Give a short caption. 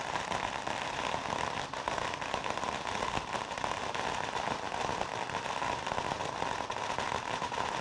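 A long string of firecrackers going off in a dense, continuous crackle.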